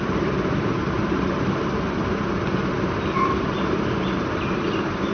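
Room air conditioner running: a steady hum with a rush of air.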